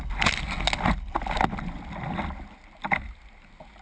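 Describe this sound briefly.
Ocean water rushing and splashing around a surf kayak's bow as it punches through and rides breaking waves, heard close on the bow-mounted camera.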